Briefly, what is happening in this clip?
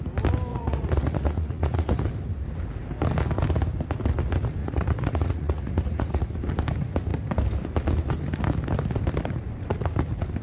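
Fireworks going off: a dense, rapid run of sharp bangs and crackles over a continuous low rumble.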